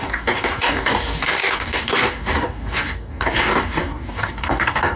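Rigid clear plastic packaging of a facial cleansing brush crackling and clicking as it is pried open by hand, in irregular sharp crackles.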